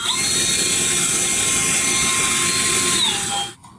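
Electric drill boring a hole into a metal pipe coupling held in a vise, drilling for an M6 thread. The drill motor runs with a steady whine that starts just after the beginning, then dips in pitch and stops shortly before the end.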